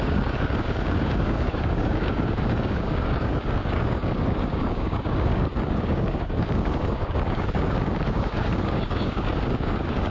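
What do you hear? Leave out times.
Steady wind rush over the microphone of a Honda ADV160 scooter riding at road speed, with vehicle noise beneath it.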